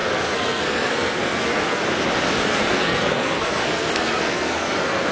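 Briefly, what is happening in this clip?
Ocean surf breaking on a beach.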